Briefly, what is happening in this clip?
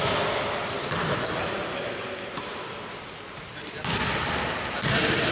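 Basketball bouncing repeatedly on a hardwood gym floor during play, with voices calling out, echoing in a large indoor sports hall.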